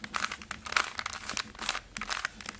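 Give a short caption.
Plastic 3x3 Rubik's Cube being turned quickly by hand: a rapid, uneven run of clicks and rasps as the layers snap round through a repeated sequence of face turns.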